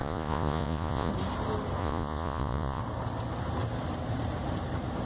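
Gardner 5LW five-cylinder diesel engine of a 1949 Bristol K5G double-decker bus running steadily while the bus is under way, heard from on board.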